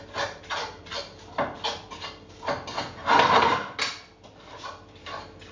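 A utensil stirring beef mince in a cooking pan: repeated scrapes and clacks of the spoon against the pan, about two to three a second, with one longer, louder scrape near the middle, then fewer strokes towards the end.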